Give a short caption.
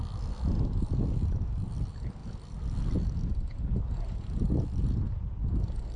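Spinning or fly fishing reel being wound in, its mechanism turning and clicking, with heavy low rumbling noise on the microphone throughout.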